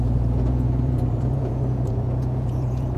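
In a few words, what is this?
truck engine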